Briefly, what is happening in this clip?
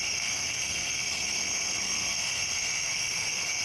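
Steady night-time chorus of crickets and other insects, a continuous high-pitched shrill that never lets up.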